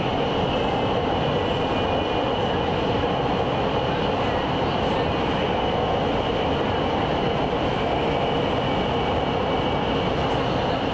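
Nanchang Metro Line 2 train running through a tunnel, heard from inside the passenger car: a steady, loud noise of wheels on rails, with a steady high-pitched whine over it.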